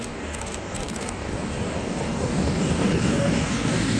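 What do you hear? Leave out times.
A Lithuanian Railways ER20 (Siemens Eurorunner) diesel-electric locomotive passes close by at the head of a freight train.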